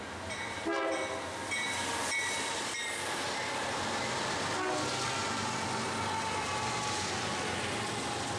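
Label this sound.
freight train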